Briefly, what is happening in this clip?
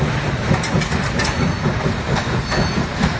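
0-6-0 steam locomotive and its passenger cars crossing a steel truss bridge: a continuous rumble with clattering wheels.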